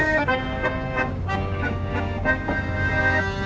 Pont des Arts, Paris, France - Accordion
Two persons are playing accordion on the Paris bridge called pont des Arts.